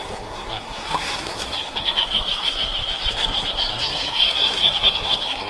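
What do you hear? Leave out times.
Pond water splashing, sloshing and dripping as a wet cloth is dunked and wrung out by hand.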